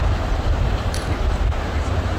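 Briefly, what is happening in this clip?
Footsteps on a walking trail.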